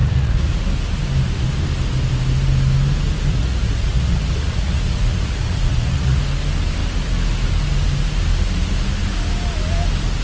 Jugendpark, Cologne, Germany - ship drone, wind in trees
small peninsula between river Rhein and Mülheim harbour. a cargo ship is passing downstream, wind in the trees
(Sony PCM D50, DPA4060)